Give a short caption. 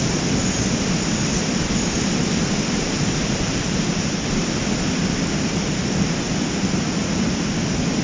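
Insects calling.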